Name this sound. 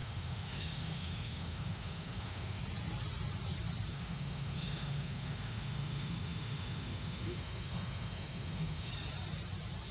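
insects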